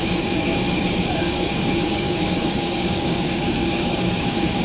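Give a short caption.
Jet aircraft engine running: a steady rushing noise with an even, high whine on top.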